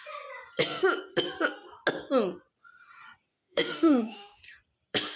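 A woman coughing hard again and again on purpose: a quick run of about five coughs, each dropping in pitch, a short pause, then two more single coughs.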